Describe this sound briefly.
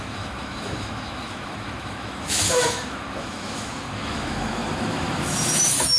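Mack LR garbage truck running, with sharp air-brake hisses.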